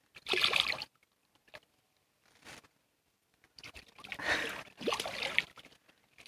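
Shallow water splashing and sloshing in short bursts as a hooked common carp is grabbed by hand at the water's edge, quiet in between.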